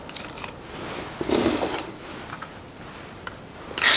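Curved wrecking knife carving wood by hand: a few light ticks of the blade, a half-second shaving cut about one and a half seconds in, and a short, sharper and louder cut near the end.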